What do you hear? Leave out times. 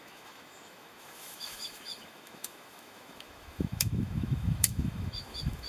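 A small kindling fire of dry grass and thin twigs being lit and fed, giving sharp separate snaps and crackles.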